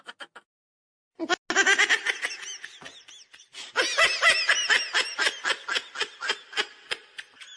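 A woman laughing hard in rapid, high-pitched ha-ha pulses, in long fits after a short pause about a second in; the laughter cuts off suddenly at the end.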